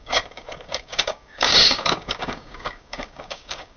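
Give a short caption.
Small metal spatula scraping and tapping while spreading solder paste to reball a chip: irregular light clicks.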